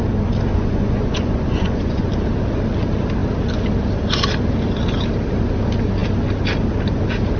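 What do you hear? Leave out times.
Close-up mouth sounds of a person chewing food.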